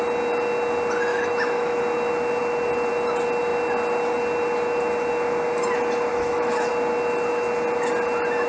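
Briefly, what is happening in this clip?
A steady, unchanging hum of several held tones over an even hiss.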